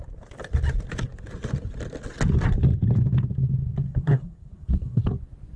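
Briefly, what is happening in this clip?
A GoPro surfboard-mount pack being handled and opened close to the microphone: rustling and crinkling of the card box and plastic, with many sharp clicks and taps. A heavy low rumble lies under it throughout.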